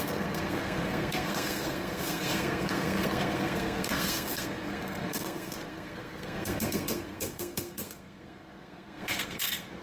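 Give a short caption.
Metal spoon knocking and scraping against the side of a stainless steel pot while stirring rice and vegetables in broth.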